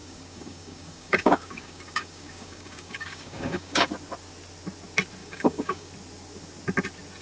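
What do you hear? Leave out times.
Side cutters snipping the enamelled copper coil wires of a Fisher & Paykel Smartdrive washing-machine stator, with the stiff wires clicking as they are bent and spread by hand. The result is a string of about ten irregular, sharp metallic clicks and snips.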